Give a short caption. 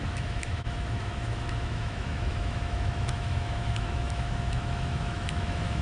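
Steady low outdoor rumble with a faint steady hum, and a few light clicks from fishing pliers working a hook free of a bass's mouth.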